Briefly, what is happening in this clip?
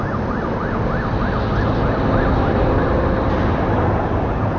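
Distant emergency-vehicle siren over a steady low city-traffic rumble: the siren rises in pitch.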